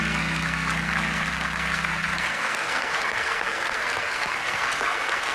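Studio audience applauding over the band's last held chord, which cuts off about two seconds in; the clapping carries on after it.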